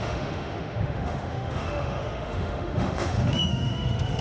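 Badminton rally: sneakers squeaking on the court floor and the shuttlecock struck by rackets, with the sharpest hits about three seconds in.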